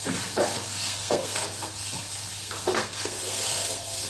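Whiteboard eraser rubbed back and forth across the whiteboard, wiping off marker writing: a steady scrubbing with a few sharper strokes.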